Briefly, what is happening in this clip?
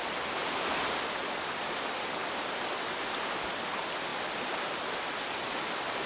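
Water pouring down a wide waterfall over a sloped wall and rushing across the shallow floor below: a steady, even rush.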